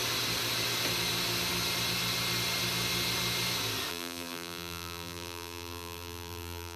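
Blender motor running fast on a voltage tap of a homemade transformer speed selector. About halfway through, the selector moves to a lower-voltage tap and the motor drops to a slower speed, its whine falling in pitch.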